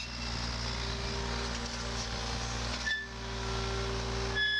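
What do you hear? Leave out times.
John Deere compact excavator's diesel engine running under load while it digs.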